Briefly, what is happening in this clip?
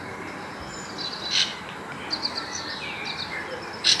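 Songbirds singing.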